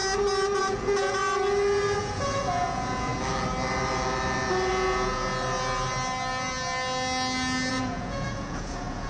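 Several truck air horns blowing long, overlapping blasts at different pitches, with a few shorter toots mixed in. They ease off a little near the end.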